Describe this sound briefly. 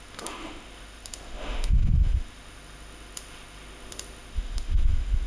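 Computer mouse clicking at irregular intervals as objects are dragged and linked on screen, with several louder dull low thumps in between.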